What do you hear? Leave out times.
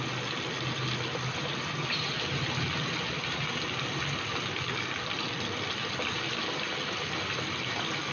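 Prawns deep-frying in hot oil: a steady sizzling hiss with scattered small pops.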